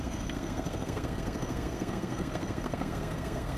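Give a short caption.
Helicopter in flight heard from inside the cabin: loud, steady rotor and engine noise with a thin, high-pitched whine over it.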